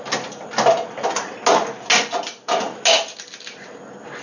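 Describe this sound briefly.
Scattered clicks and knocks of work at the wall.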